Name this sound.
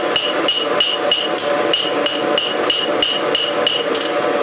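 hammer on anvil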